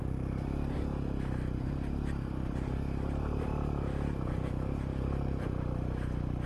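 Jawa 42 2.1 motorcycle's single-cylinder engine running steadily while the bike rides over a rocky dirt track, with scattered clatters and knocks from the stones and the bike.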